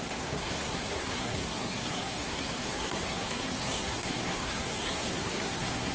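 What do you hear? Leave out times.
Steady even outdoor background noise, hissing like running water, with a few sharp isolated clicks and faint short high chirps now and then.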